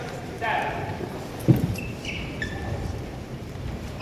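Court shoes squeaking briefly on a badminton court mat between rallies, with one sharp knock a little before halfway that is the loudest sound.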